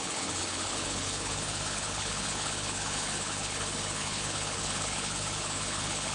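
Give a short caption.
Haas HL-2 CNC lathe's 15 hp spindle running at about 3,000 RPM, a steady machine hum and hiss.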